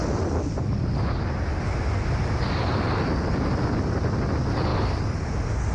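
Steady wind noise buffeting a skier's camera microphone during a fast downhill ski run, loud and even throughout.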